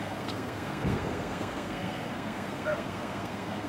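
Street background noise with vehicle sound, and a low thump about a second in.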